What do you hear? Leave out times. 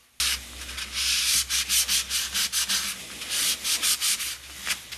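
Sanding a turned burl wood piece.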